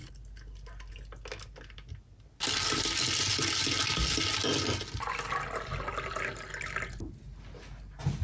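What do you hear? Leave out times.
Ice cubes clattering and clinking into a tall drinking glass as they are shaken out of a plastic ice tray, with short glassy rings among the knocks. After a brief quiet gap, liquid is poured over the ice in the glass.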